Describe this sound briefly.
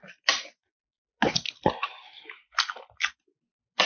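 Close-miked chewing of a mouthful of jjajang ramen (instant black bean noodles), in irregular short bursts with brief pauses.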